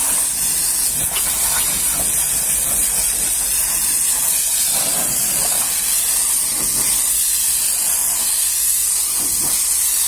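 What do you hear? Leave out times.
High-pressure water jet from a pressure-washer wand hitting the rear of a tanker trailer: a steady, loud hiss of spray that does not let up.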